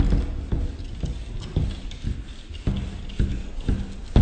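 A whiteboard eraser wiped back and forth across a whiteboard: a run of short rubbing, scraping strokes, about two a second.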